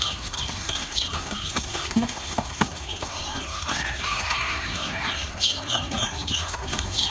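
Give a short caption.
A brood of young Pekin ducklings peeping: many short, high chirps overlapping continuously.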